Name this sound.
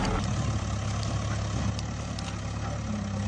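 engine sound effect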